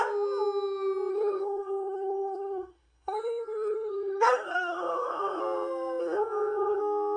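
Greyhound howling, the drawn-out 'roo' greyhounds are known for. One long held howl breaks off about two and a half seconds in. A second long howl follows, starting with a sharp yelp and then held steady, with a lower steady tone sounding beneath it from about halfway.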